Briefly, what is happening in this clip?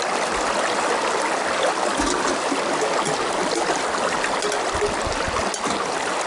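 A small stream running steadily over stones, with a few short knocks and splashes as water is scooped and poured into an aluminium pot.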